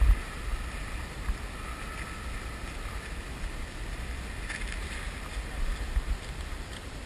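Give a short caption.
Wind buffeting the microphone, with the faint, slightly drifting whine of a distant electric RC FunJet's motor and propeller in flight.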